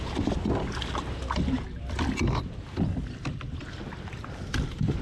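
A hooked bass thrashing and splashing at the water's surface beside a kayak and being scooped into a landing net: irregular splashes and knocks, the loudest about two and a half seconds in.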